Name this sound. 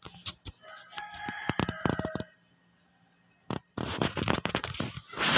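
mouse splashing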